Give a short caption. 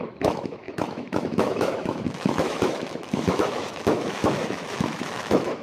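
Consumer fireworks going off.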